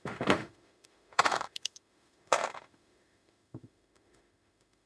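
Metallic clinking of a .357 Magnum revolver and its brass cases being handled off camera, in three short bursts about a second apart and then one faint knock, after the shots have been fired.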